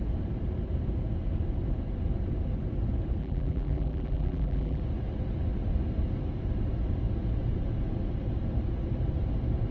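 Steady road and engine noise heard from inside a moving vehicle's cabin: an even low rumble of tyres and engine.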